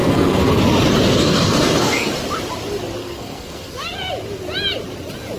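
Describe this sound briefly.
Ocean surf on a beach.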